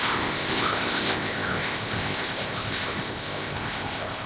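Freight train's tank cars rolling along the rails, a steady rumble and clatter of steel wheels that slowly fades as the end of the train moves away.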